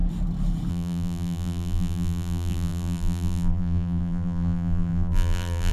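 A boat's 250 hp outboard motor running steadily at low speed, a constant drone. Near the end the sound changes to a higher steady tone with faint ticking.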